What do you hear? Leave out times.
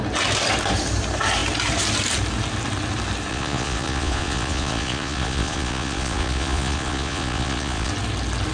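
Aluminium foil crinkling in a few short rustling bursts as it is peeled off a clay pot, over a faint steady low hum.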